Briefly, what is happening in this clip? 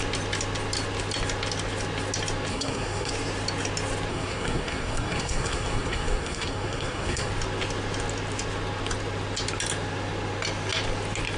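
Small hand screwdriver turning a screw into a 3D-printed plastic part.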